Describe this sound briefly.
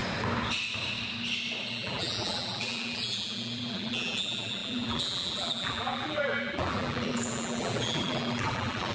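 Basketball dribbling on a gym court amid many short high sneaker squeaks and players calling out, echoing in a large hall. A steady low hum runs underneath.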